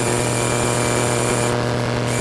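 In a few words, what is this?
hum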